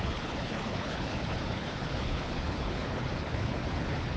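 Steady rushing noise of breaking ocean surf mixed with wind.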